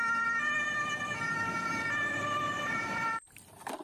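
German fire engine's two-tone siren, switching between a high and a low note about every three quarters of a second. It cuts off suddenly about three and a half seconds in.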